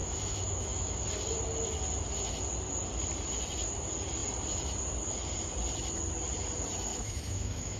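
Crickets chirring in a steady, high-pitched drone, over a steady low rumble.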